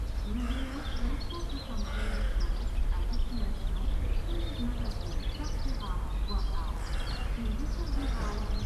Soundscapes > Indoors
250725 09h50 Gare Albi Madeleine - OKM1
Subject : A train stopping by the Albi Madeleine train station. Date YMD : 2025 July 25 09h50 Location : Albi 81000 Tarn Occitanie France. Soundman OKM-1 in ear binaural microphones. Weather : Light grey sky (with small pockets of light). A few breezes About 16°c Processing : Trimmed and normalised in Audacity.
Albi, Soundman, passing-by, France, Morning, FR-AV2, City, in-ear-microphones, Tarn, OKM1, train-station, in-ear, Friday, SNCF, 2025, train, field-recording, Tascam, OKM-I, grey-sky, Occitanie, 81000, Binaural, July